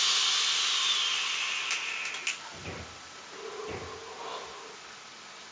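Sub-ohm e-cigarette dripper, its coil at about 0.25 ohms and 39 watts, fired during a long draw: a loud hiss that slowly fades over about three seconds. Softer breathy exhaling follows, with a short low hum about three and a half seconds in.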